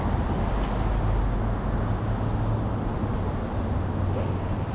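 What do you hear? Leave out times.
City street traffic: a steady wash of car engine and tyre noise from passing vehicles, with low engine hum rising and fading as vehicles go by.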